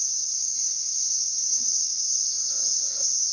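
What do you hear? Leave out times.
Dense insect chorus.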